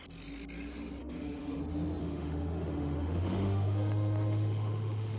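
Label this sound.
fire engine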